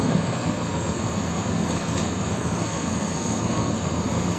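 JCB 4DX backhoe loader's diesel engine running steadily close by, a continuous low rumble.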